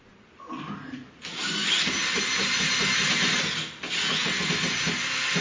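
Cordless drill/driver backing out the screws of a ceiling light fixture. A couple of short blips about half a second in, then a long steady run of the motor with a high whine, a brief stop, and a second long run.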